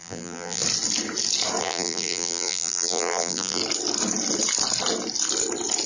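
Pan of chicken vegetable soup at a rolling boil, bubbling and sloshing as a plastic spoon stirs it, louder from about half a second in.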